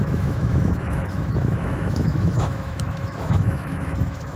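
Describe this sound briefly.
Wind buffeting the microphone of a camera on a moving bicycle, a steady uneven rumble, with bicycle tyre noise on asphalt and a few faint clicks and rattles.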